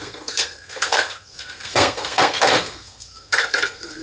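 Plastic clicks and clatters of a Nerf toy blaster being handled and set down on a wooden floor: a few sharp knocks, the loudest about two seconds in.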